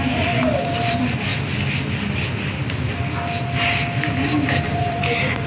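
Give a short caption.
Wooden rolling pin rolled back and forth over a three-layer spring roll wrapper on a stone slab, a steady low rumble as the dough is rolled thin.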